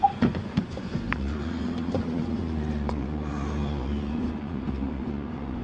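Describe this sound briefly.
Car engine and tyre noise heard from inside the cabin while driving slowly.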